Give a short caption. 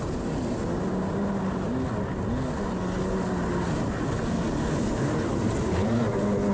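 Yamaha stand-up jet ski's engine running hard at speed, its note rising and falling again and again as the throttle is worked, over a constant rush of water.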